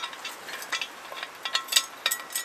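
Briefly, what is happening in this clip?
Steel jack stand being adjusted and set under a trailer frame: a run of irregular metal clicks and clinks, some ringing briefly.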